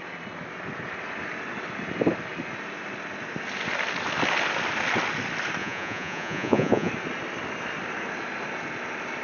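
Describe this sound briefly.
Nissan Patrol GR Y61 being driven along a rutted dirt track, heard from inside the cabin.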